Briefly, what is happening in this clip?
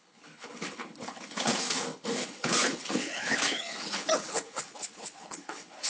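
An English Springer Spaniel ripping and crunching a cardboard box with his teeth and paws.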